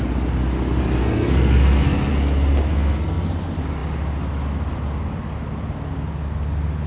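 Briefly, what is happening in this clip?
Street traffic.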